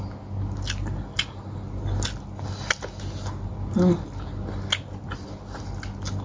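Chewing and wet mouth smacking while eating stewed pork hock and rice, with sharp mouth clicks at irregular intervals over a steady low hum. A short hummed sound comes about three and a half seconds in.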